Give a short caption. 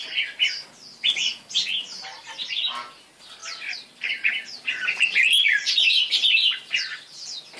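A caged red-whiskered bulbul singing: quick, chirpy warbled phrases, one after another with short pauses between them.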